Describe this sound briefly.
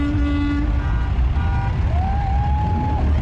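Vehicle horns honking over the low, steady rumble of passing traffic, including a heavy crane truck.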